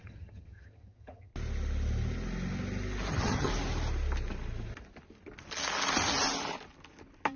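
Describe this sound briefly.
A car tyre slowly rolling over and crushing food.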